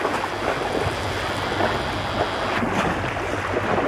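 Steady rushing outdoor background noise, with a faint low hum under it.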